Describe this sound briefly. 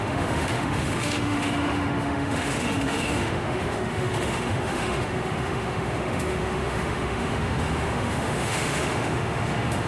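Scania N94UB single-deck bus running along a street, heard from inside the passenger cabin: a steady engine and road drone with a hum that comes and goes, and a few knocks and rattles of the body.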